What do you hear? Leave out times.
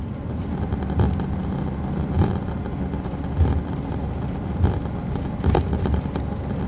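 The Caterpillar C13 diesel and drivetrain of a 2007 MCI D4500CL coach, heard from on board while under way, the engine note shifting in pitch as it drives.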